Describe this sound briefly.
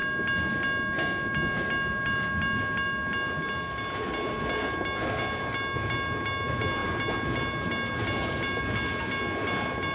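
Freight train of tank cars and covered hoppers rolling past close by: a steady rumble of wheels on rail, with clicks as wheels cross rail joints. Several steady high-pitched ringing tones sound over it.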